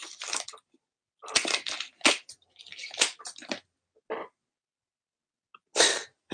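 Scissors cutting and slitting the packing tape on a wooden box: a series of short rasping cuts with pauses between them.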